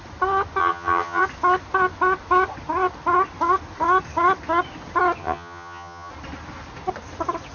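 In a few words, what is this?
fowl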